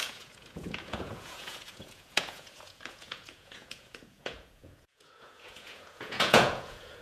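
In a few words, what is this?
water tap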